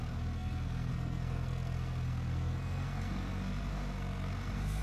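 Mitsubishi Jeep's engine running steadily at low revs, heard from inside the cab.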